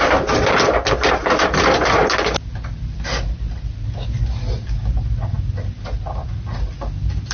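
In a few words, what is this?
aluminium foil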